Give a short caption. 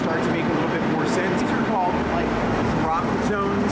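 Steady mechanical din of a distribution warehouse's conveyor system and machinery, with a continuous low hum and indistinct voices mixed in.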